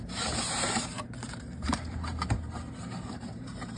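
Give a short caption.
Hands handling a plastic model kit's parts sprue and its thin, glossy paper instruction sheet: scattered light clicks and taps.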